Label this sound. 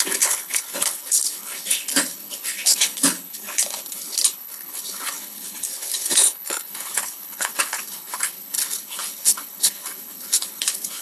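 hand tools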